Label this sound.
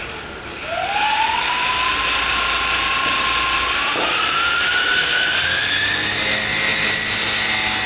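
propeller motor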